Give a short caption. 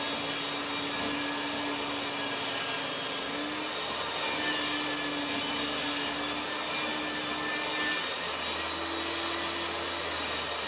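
Benchtop table saw running steadily and ripping pallet-wood boards lengthwise into slats: a continuous motor and blade whine mixed with cutting noise, its pitch wavering slightly a few times.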